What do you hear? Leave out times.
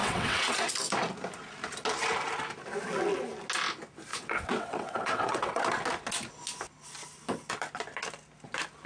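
A marble rolling and clattering down a plastic marble-run track.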